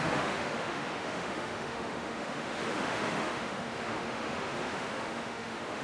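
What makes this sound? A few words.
ocean waves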